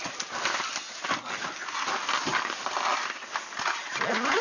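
Crinkly rustling with many small clicks, as of food wrapping and clothing being handled; a short rising vocal sound comes near the end.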